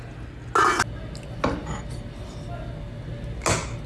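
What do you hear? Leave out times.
Kitchen utensils clinking against a steel pot and a ceramic bowl while soup is served.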